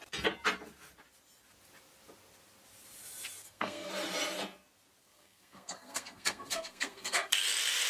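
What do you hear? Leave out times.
Steel bar stock handled with scattered knocks and scrapes.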